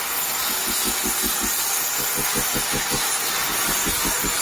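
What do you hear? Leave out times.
Electric angle grinder running against a concrete wall, a loud steady grinding that prepares the wall surface for waterproofing.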